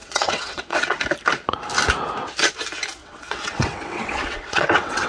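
Clear plastic blister pack being handled, crinkling and crackling in a scatter of light clicks and rustles.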